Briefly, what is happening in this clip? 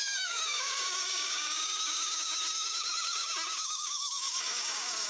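Small 1.5 V brushed DC motor with a plastic gear train, driven by a brushless ESC through a diode half-wave rectifier, running with a loud high whine whose pitch follows the throttle.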